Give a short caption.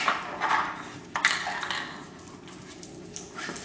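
Hard plastic dog treat puzzle toy clattering on a tile floor as an Irish terrier noses and paws at its sliding blocks. A few sharp knocks.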